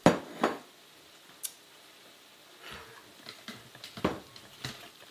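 Kitchen handling knocks: a pair of sharp clunks near the start, lighter knocks around two and a half seconds in, and two more clunks near the end as halves of a squash are lifted and set down onto a cookie sheet.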